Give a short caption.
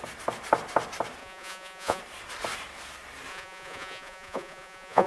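Soft rubbing of a cloth wiped over an AEBL stainless steel knife blade, cleaning off the etching electrolyte with Windex after electro-etching a maker's mark.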